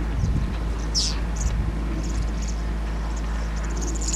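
Bush ambience over a steady low hum. A bird gives a short call that falls in pitch about a second in, with a few brief high chirps, and insects start a high pulsing buzz near the end.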